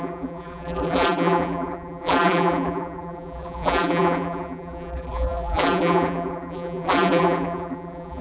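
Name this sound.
pistol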